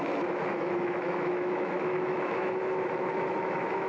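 Engwe X24 fat-tyre electric bike at speed under full throttle: a steady rush of wind and tyre noise, with a faint electric motor whine that steps up a little in pitch about half a second in as the bike gains speed.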